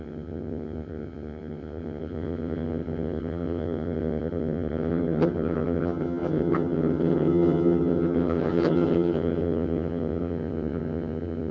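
Heavy ocean swell surging and breaking over coastal sea rocks: a continuous rushing wash that swells louder about two-thirds of the way through, with a few sharp clicks around the middle.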